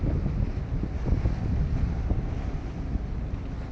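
Wind buffeting the microphone over the rush and splash of churning wake water behind a sailing catamaran under way in choppy seas.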